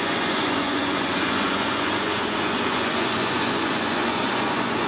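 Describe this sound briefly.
Diesel engines of Caterpillar 637 wheel tractor scrapers running steadily, a continuous heavy engine note with a high whine over it.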